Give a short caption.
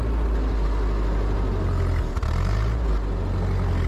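Ford 8N tractor's four-cylinder engine running while it pulls a V-shaped potato plow through the soil to cut a planting groove. The engine's pitch dips and recovers several times as the load changes.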